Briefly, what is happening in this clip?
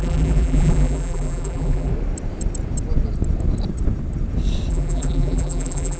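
Wind buffeting the microphone of a camera on a tandem paraglider in flight: a loud low rumbling rush that swells and eases.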